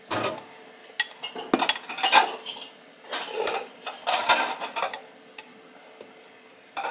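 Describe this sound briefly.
A soup spoon clinking and scraping against a ceramic ramen bowl while eating, in a run of short separate clatters and sips.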